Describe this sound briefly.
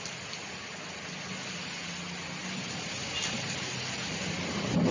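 Steady rain falling on hard wet paving.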